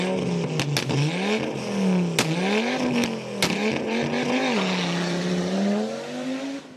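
A car engine revving, its pitch climbing and falling several times with a couple of quick sharp dips, along with a few sharp cracks. It fades out near the end.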